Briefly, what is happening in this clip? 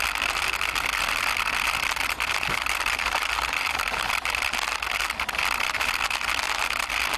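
Steady rattle and rush of a mountain bike riding a dirt trail, picked up by a camera mounted on the handlebars.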